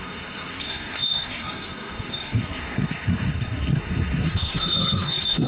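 Altar bells rung at the elevation of the host during the consecration: a short jingling ring about half a second in, and a longer ring near the end. A low rumbling noise builds underneath in the second half.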